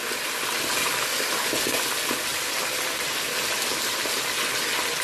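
Pieces of lionfish frying in hot oil in a pot: a steady sizzle with a few small pops.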